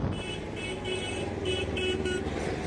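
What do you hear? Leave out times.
Road and wind noise from riding a two-wheeler through traffic.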